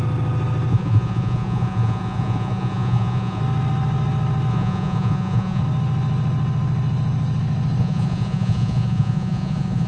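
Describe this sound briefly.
Class 68 diesel-electric locomotive's Caterpillar V16 engine running under load as it pulls away with a train of Mk3 coaches, with a high whine rising slowly in pitch as it gathers speed.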